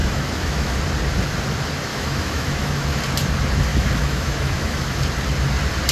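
Hurricane wind and heavy rain: a steady rush of noise with a low rumble underneath. Two brief clicks cut through, about three and a half and six seconds in.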